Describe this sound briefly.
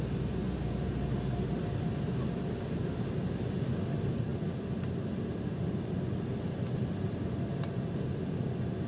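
Steady cabin noise of an Embraer 190 airliner in descent, heard from inside the cabin: a low, even rush of its two GE CF34 turbofan engines and the airflow over the fuselage.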